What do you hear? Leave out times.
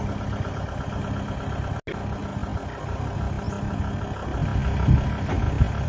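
Diesel engine idling steadily.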